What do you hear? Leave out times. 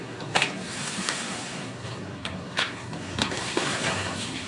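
Paint roller back-rolling wet silicone-based concrete sealer over textured stamped concrete: a wet swishing that swells and fades with the strokes, with a few sharp clicks. A steady low hum sits underneath.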